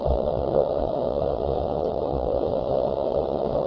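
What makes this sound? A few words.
stream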